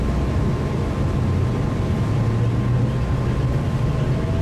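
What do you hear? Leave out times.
Tatra T3 tram under way: a steady low rumble of wheels on rail.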